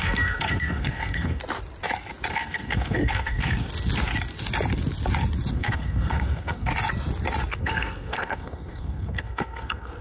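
Small hand hoe with a flat steel blade chopping and scraping into dry, stony soil in quick, irregular strokes, with loosened gravel and pebbles clattering and trickling down. The strokes thin out near the end.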